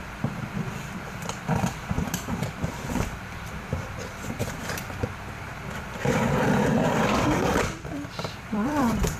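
A taped cardboard shipping box being opened with scissors and hands: scattered small clicks and taps, then a loud tearing noise lasting over a second about six and a half seconds in as the packing tape and flap are pulled open.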